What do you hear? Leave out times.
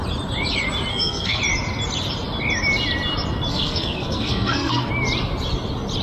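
Birds at dawn: many birds chirping and calling at once, dense and continuous, over a steady low background rumble.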